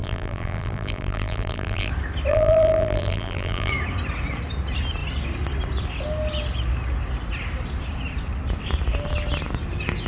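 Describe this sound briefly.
Two tomcats in a standoff, trading low, drawn-out yowls: about five separate moans that rise and fall in pitch.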